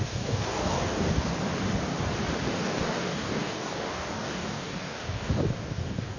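Ocean surf washing up a sandy beach, a steady rush of breaking waves that swells about a second in. Wind buffets the microphone in low rumbling gusts near the end.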